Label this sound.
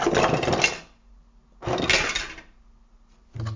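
plastic parts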